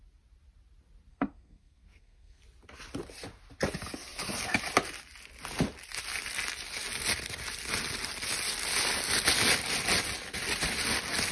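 A single sharp knock just before one and a half seconds in, as a glass cream jar is set down on a table. From about two and a half seconds in, thin white wrapping paper crinkles and rustles with many small crackles as hands unwrap a bottle from it.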